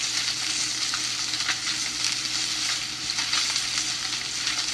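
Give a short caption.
Salmon fillets sizzling steadily in a hot non-stick frying pan.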